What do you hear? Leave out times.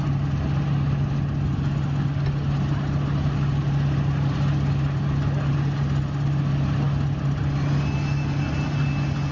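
New Holland combine harvester running steadily as it harvests, a loud deep engine hum with a thin high whine over it for much of the time.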